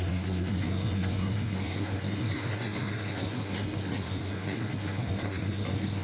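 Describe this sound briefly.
RGE-20 diesel-electric locomotive's engine running hard under load, accelerating the train on the climb.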